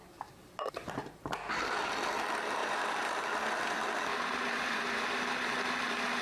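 A few knocks as the glass bowl is loaded and the top is fitted. Then an electric mini food chopper runs steadily for about five seconds, its blade grinding chunks of plant-based sausage into crumbs, and stops shortly before the end.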